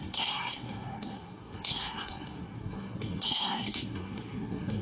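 A spoon scrapes a cooking pan three times in short strokes as the hot-oil tempering of mustard seeds and dried red chillies is tipped into a bowl of onion chutney. A faint low hum runs underneath.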